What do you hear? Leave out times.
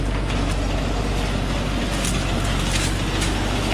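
Thaco Forland light truck's diesel engine running steadily under heavy load as the truck, laden with acacia logs, climbs a steep, rocky track.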